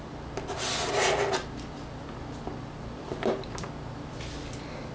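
A hand scratching and rubbing at the hair for about a second, then a single sharp tap about three and a half seconds in, followed by a couple of faint clicks.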